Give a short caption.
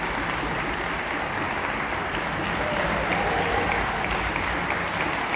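Audience applauding steadily, with voices calling out now and then over the clapping.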